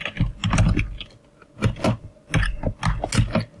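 Typing on a computer keyboard: a run of key clicks, with a pause of about half a second a little over a second in.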